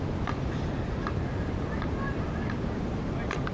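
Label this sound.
basketball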